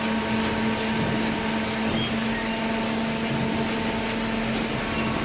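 Horizontal hydraulic cardboard baler running: a steady machine hum with a constant low drone under a dense, even hiss.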